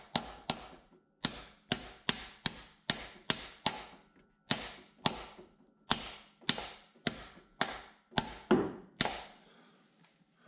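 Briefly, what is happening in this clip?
Hammer driving a new freeze plug into the cast engine block of an Audi AAN 2.2T engine. A few scattered light taps and clicks come first.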